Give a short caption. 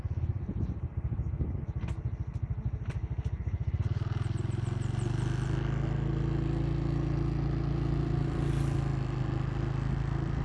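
Motorcycle engine running while riding along a road.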